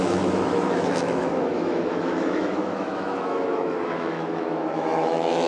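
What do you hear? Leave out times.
Moto3 race bikes' single-cylinder four-stroke engines running at high revs in close company. Their pitch climbs through the gears and drops repeatedly.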